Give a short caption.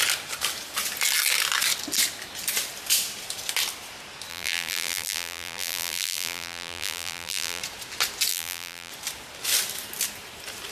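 Dry husk sheaths being torn off fresh bamboo shoots: a run of short, irregular tearing and crinkling sounds, one after another with brief pauses between them.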